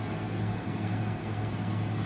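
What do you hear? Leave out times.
Steady low mechanical hum inside a semi-truck's sleeper cab.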